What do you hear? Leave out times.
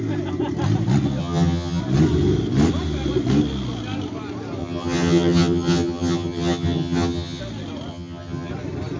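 Car engines revved over and over at a standstill.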